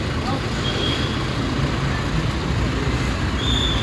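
Motor vehicles running on the road at close range, a steady low rumble of engines and traffic, with a few short faint high tones over it.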